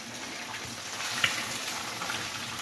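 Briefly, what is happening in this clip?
Whole mojarra frying in hot oil in a pan: a steady, crackling sizzle.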